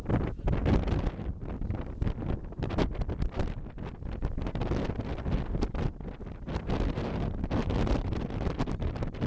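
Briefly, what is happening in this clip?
Strong wind buffeting the camera microphone in loud, irregular gusts.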